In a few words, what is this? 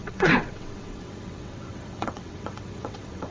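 telephone handset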